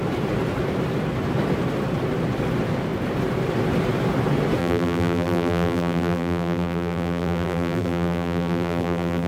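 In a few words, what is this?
rain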